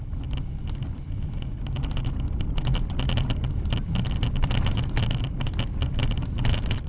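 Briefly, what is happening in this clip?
Riding noise from a bicycle on a rough forest dirt track, picked up by an action camera's own microphone: a steady rumble of wind and rolling tyres with frequent small knocks and rattles from the bumps.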